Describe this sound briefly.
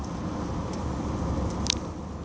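Steady low rumble of a car's engine and tyre noise heard from inside the cabin while driving, with a few faint clicks now and then.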